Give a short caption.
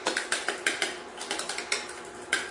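Small metal strainer tapped over and over to sift activated charcoal powder onto soap: runs of quick, light metallic clicks with short pauses between them.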